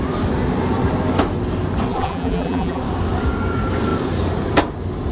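Steady low rumble of a spinning carnival flat ride running, with wind on the microphone, broken by two sharp clicks about a second in and near the end.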